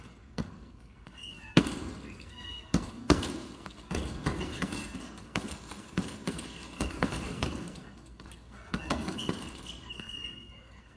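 Boxing-gloved punches landing on a hanging heavy bag: irregular thuds, a few single blows and then quick flurries from about one and a half seconds in, thinning out near the end. Short high squeaks come between the blows.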